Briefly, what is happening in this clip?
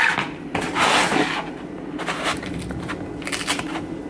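Preparing a whole pomegranate on a plastic cutting board: scattered knocks, clicks and scrapes of a knife, the fruit and hands against the board.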